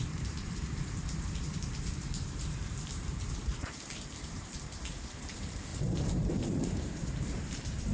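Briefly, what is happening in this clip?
Heavy rain pouring steadily onto pavement in a thunderstorm.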